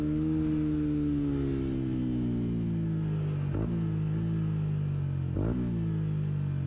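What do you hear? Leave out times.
Yamaha MT-125's single-cylinder four-stroke engine.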